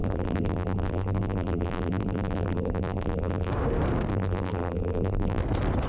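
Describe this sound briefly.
Loud, steady wind buffeting the microphone on a 70 hp inflatable race catamaran running at speed, with the rush of water off the hull.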